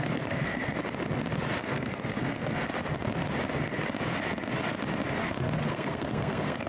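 Fireworks display: a dense, continuous crackling and popping that starts abruptly right at the outset.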